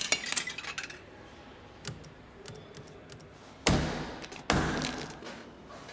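Snack vending machine in use: a run of quick clicks and rattles at the start, then near the middle a short loud clunk as the spiral turns, followed by a sudden thud as the chocolate bar drops into the tray.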